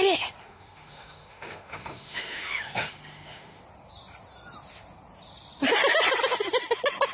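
A dog gives one bark, then about five and a half seconds in breaks into a rapid run of excited barks, several a second, while jumping up at a tree. Faint bird chirps are heard in the quieter stretch between.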